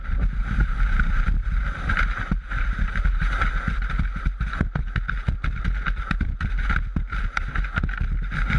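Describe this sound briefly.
A sandboard being towed over dune sand: the board's base sliding and scraping over the sand in a steady loud rush, with a low rumble and many rapid bumps, picked up by a camera mounted on the board's nose.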